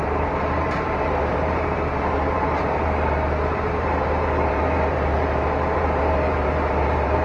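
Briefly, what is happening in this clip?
Zetor 12145 tractor's diesel engine running steadily under load while pulling a drag harrow across a field, heard from inside the cab as a deep, even drone.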